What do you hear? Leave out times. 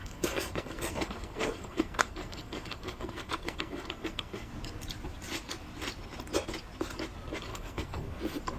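Close-miked chewing of soft cooked food, blistered peppers and braised pork ribs: a dense run of small wet mouth clicks.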